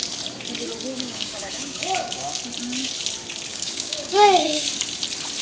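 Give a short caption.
Spring water running steadily into a pool, a soft even rush of water.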